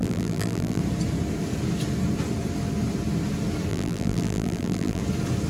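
Electric blower of an inflatable waterslide running steadily, a constant low rush of air that keeps the slide inflated.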